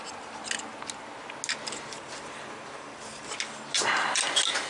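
Light plastic clicks and rattles of a wiring harness and its connectors being handled by hand, with a burst of rustling and sharper clicks near the end.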